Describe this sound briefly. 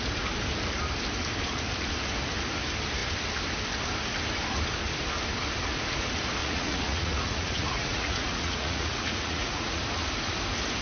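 Heavy rain pouring down steadily as a storm moves in, an even, unbroken hiss with no thunderclaps.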